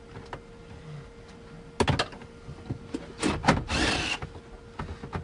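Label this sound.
cordless drill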